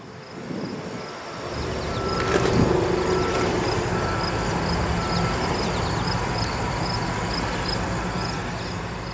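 Insects trilling steadily, with short chirps repeating, over a low steady machine hum; a single knock about two seconds in. The sound fades in at the start and out at the end.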